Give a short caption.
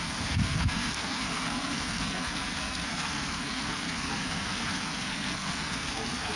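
Shallow creek water running steadily, with a few low thumps.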